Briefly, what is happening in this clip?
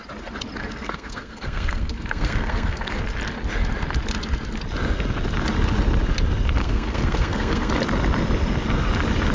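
A mountain biker panting hard.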